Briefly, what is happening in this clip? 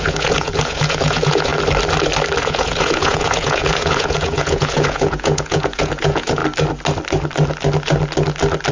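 Wire balloon whisk beating fresh cream and sugar by hand in a glass bowl: wet sloshing and tine scraping.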